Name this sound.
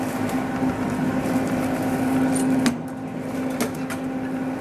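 shrink wrap machine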